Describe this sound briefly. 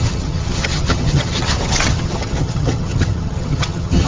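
Leather work gloves being handled, flexed and rubbed, one of them stiff and scorched from a fire test, with the occasional contact against a metal table: scattered rustles, scuffs and soft crackles over a steady low hum.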